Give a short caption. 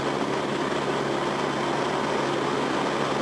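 Piston engine and propeller of a single-engine light plane in steady cruise, heard inside the cockpit as an even drone with a constant low hum.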